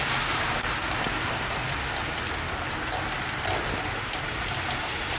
Sound of rain through outer pipes
So de la pluja a través de canonades exteriors
Sonido de la lluvia a través de cañerias exteriores
Stockholm, Sweden, 4 August, 17:00